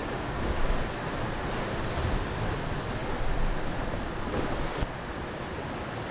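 Wind and sea surf making a steady rushing noise, with gusts buffeting the microphone. A single short click about five seconds in, after which the wind eases a little.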